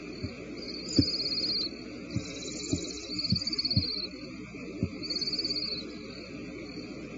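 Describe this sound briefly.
Barn owl nestlings' hissing begging calls.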